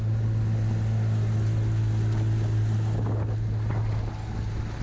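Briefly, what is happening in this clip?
Outboard motor of a small boat running steadily at speed.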